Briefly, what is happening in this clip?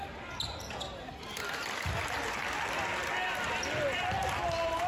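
A basketball bouncing on a gym's hardwood floor during a free throw.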